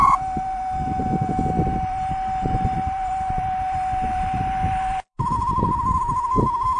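Homebrew superheterodyne VLF pocket receiver's speaker playing the DCF49 129.1 kHz ripple-control transmitter as a steady whistle tone, which drops to a lower pitch about half a second in. After a brief dropout at about five seconds it plays the DWD 147.3 kHz weather teleprinter signal, a tone flicking rapidly between two close pitches. Low crackling noise runs underneath.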